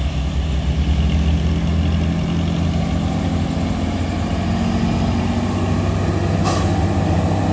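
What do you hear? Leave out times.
Truck and pickup engines pulling slowly up a steep climb, a steady low engine drone.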